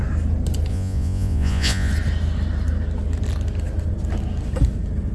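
Diesel air heater running with a steady low hum, now working again after its fuel pump and fuel filter were replaced. A few light knocks and rustles from the phone being handled, the sharpest a click near four and a half seconds in.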